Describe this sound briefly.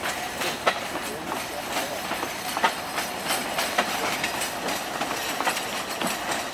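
Narrow-gauge Alishan Forest Railway passenger coaches rolling slowly past, with the steady rumble of the train and irregular sharp clicks and knocks from the wheels on the track.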